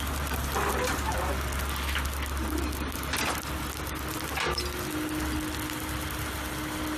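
Caterpillar E110B excavator's diesel engine running with a steady low rumble as the machine swings back from the truck and digs, with a steady whine coming in about four and a half seconds in. A few sharp cracks stand out, the loudest about four and a half seconds in.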